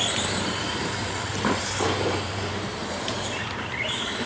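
Electric RC car driven at full throttle, its motor whining with tyre noise over a steady low hum; the whine rises again near the end.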